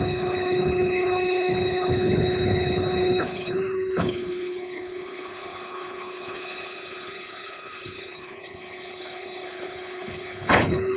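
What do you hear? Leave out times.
Hydraulic system of a rollback tow truck's wheel-lift running as the underlift boom extends: a steady whine with a high hiss of oil through the valves.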